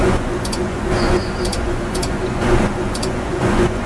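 A few sharp computer mouse clicks, some in quick pairs, over a faint steady electrical hum.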